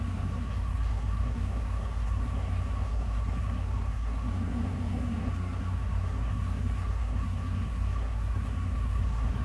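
Steady low hum with a thin, high whine that wavers slowly in pitch.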